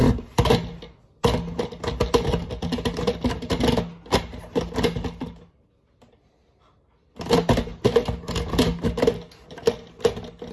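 Countertop blender switched on in bursts, its motor humming under a loud rattling clatter of the jar on its base. It runs for several seconds, cuts off suddenly for about a second and a half, then starts again.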